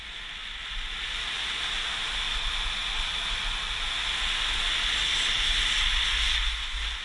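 Wind rushing over the microphone of a body-worn camera during a fast downhill ski run, with the skis hissing over the groomed snow; the noise builds steadily as speed increases, with a low buffeting rumble underneath.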